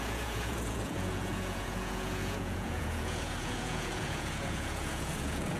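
Pezzolato PTH 1200/820 HT truck-mounted drum chipper running under load while chipping logs: a steady heavy engine drone with a dense grinding, rushing noise of wood being shredded and chips blown out of the spout.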